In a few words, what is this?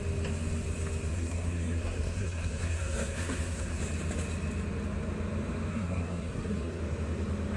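excavator engine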